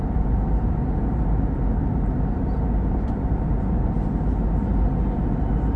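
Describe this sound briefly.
Steady in-flight cabin noise of an Airbus A320neo, heard from a window seat beside the engine: an even rush of engine and airflow noise with a steady tone running through it.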